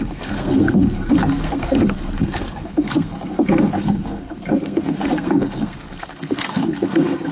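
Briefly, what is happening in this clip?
Sea water lapping and slapping against the hull and outrigger of a small canoe in uneven, choppy pulses, with wind buffeting the microphone.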